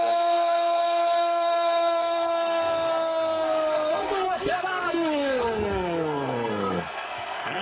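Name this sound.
commentator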